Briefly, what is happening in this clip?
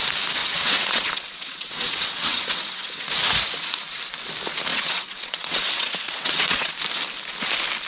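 Dry fallen leaves crunching and rustling under someone stepping and kneeling.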